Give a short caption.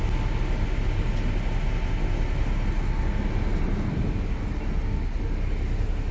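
Harbour ferry's engines and propellers running with a steady heavy rumble as it manoeuvres alongside the wharf, water churning in its wash.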